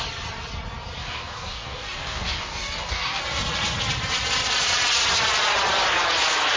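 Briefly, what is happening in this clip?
Turbine engines of radio-controlled model jets flying past, loud and swelling and fading as each one passes.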